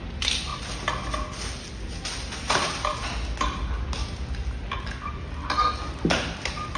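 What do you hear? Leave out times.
Plastic packaging film crinkling and rustling as a wrapped mudguard is unpacked, in a string of short handling noises, with a few light metallic clinks.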